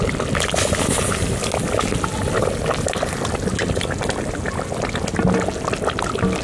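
A pot of fish curry bubbling as pieces of snakehead murrel fish are slid off a steel plate into it, with many small pops and plops over a steady simmering hiss.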